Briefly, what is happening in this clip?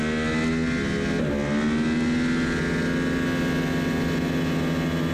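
Onboard sound of a sport motorcycle's engine pulling hard at high revs around a race track, its note dipping and climbing again several times as the rider rolls off, shifts and gets back on the throttle through the corners. Wind rush sounds under the engine at speed.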